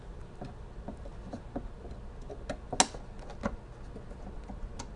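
Light metallic clicks and taps of a steel revolver side plate being worked back and forth onto a Rock Island M206 frame to seat it, with the sharpest click about three seconds in.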